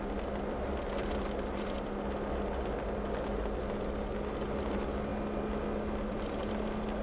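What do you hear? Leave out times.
A vehicle cruising steadily on an unpaved road: a constant low engine drone under a continuous wash of tyre and road noise, with faint scattered ticks.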